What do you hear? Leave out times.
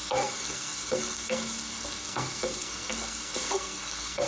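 Lean ground beef sizzling in an electric skillet, almost fully browned. A utensil scrapes and knocks against the pan at irregular intervals as the meat is stirred and broken up.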